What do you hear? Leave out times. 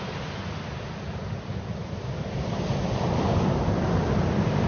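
Sea waves breaking and washing up a black pebble beach.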